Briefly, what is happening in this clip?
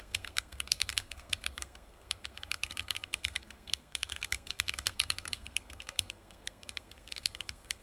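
Typing on a Corne split mechanical keyboard with lubed Polar Holy Panda tactile switches in an acrylic sandwich mount, under PBT OEM keycaps: quick runs of keystroke clacks with brief pauses between bursts.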